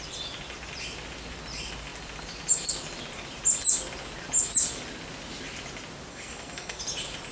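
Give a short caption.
Small birds chirping in short high notes.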